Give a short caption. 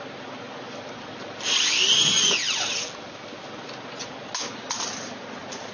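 Cordless drill-driver driving screws into a mortise lock's faceplate.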